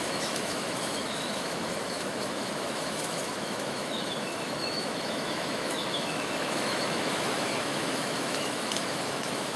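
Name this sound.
bird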